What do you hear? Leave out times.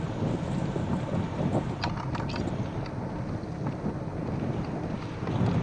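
Wind buffeting the microphone in a sailing yacht's cockpit while the boat is underway, a steady rushing noise that rises and falls a little, with a few light clicks and knocks.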